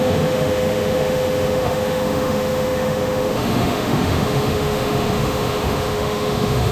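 Kärcher pressure washer running, its water jet hissing hard against the tyre, wheel arch and alloy wheel over a steady motor hum. The sound cuts off suddenly near the end.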